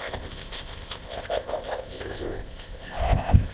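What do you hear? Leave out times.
Water from a garden-hose spray nozzle spattering onto Exmark mower decks, wheels and wet pavement, a steady hiss. A few louder low bumps break in.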